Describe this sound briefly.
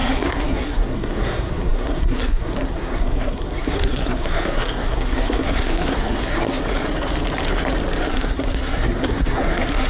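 Mountain bike riding along a dirt singletrack trail: tyres rolling, with frequent short rattles and clicks from the bike over bumps and a ratcheting tick from the freewheel hub.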